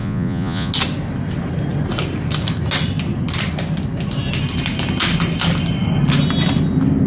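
Scattered sharp clicks and light plastic handling noises from a new smartphone being turned over and fiddled with in the hands, its protective film still on, over a low steady background hum.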